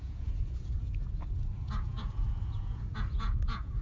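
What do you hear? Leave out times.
Backyard poultry calling.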